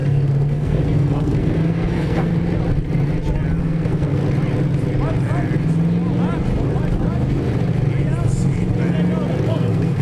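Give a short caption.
Several demolition derby trucks' engines running on and off the throttle, a loud, mostly steady drone whose pitch shifts slightly, with voices mixed in.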